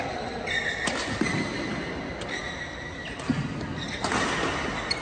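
Badminton doubles rally: rackets striking the shuttlecock in a quick exchange of sharp hits, about six in all, with short squeaks of court shoes on the floor mat.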